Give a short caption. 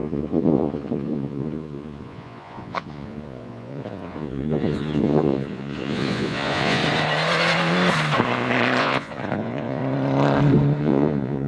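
Mitsubishi Lancer Evolution rally car at full throttle on a gravel special stage, its revs rising and dropping back with each gear change as it passes.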